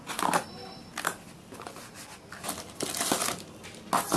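A cardboard parcel being opened: a knife slitting the packing tape and the flaps pulled apart, making several short tearing and crinkling sounds, the loudest a little after four seconds in.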